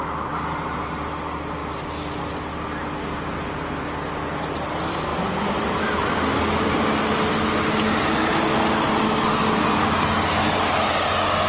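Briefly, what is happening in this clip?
Street traffic: motor vehicles running and passing, with a steady low engine tone throughout.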